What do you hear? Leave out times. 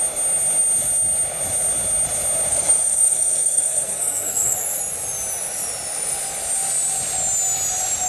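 Fairchild-Hiller FH1100 helicopter's Allison 250 turboshaft running with a steady high whine.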